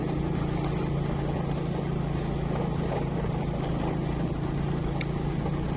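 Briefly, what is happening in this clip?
Motorcycle engine running at a steady cruising speed, a constant low hum, over tyre and road noise on a dirt track, with a couple of brief knocks.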